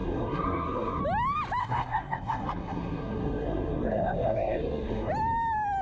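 Riders on a launched steel roller coaster whooping and screaming: several long cries, each rising and falling in pitch. Under them runs a steady rush of wind and the rumble of the coaster train.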